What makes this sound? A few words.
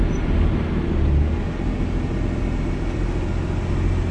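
car engine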